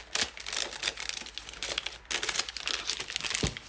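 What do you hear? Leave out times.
Gift wrapping paper being torn and crumpled as a present is unwrapped: an irregular run of crinkling and rustling.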